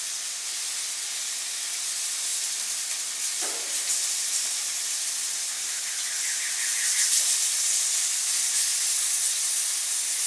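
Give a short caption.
Chicken sizzling on a hot gas grill, a steady hiss as marinade is brushed on and drips onto the heat.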